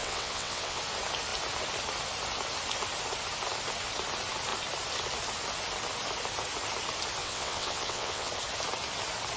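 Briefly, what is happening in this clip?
Steady rain falling, a continuous even hiss with many small drops ticking through it.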